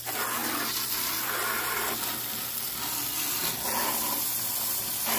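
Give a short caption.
Water jetting from a garden hose spray nozzle and hissing and splashing against a riding lawn mower's plastic body and deck. The splash sound keeps shifting as the jet is moved over different surfaces.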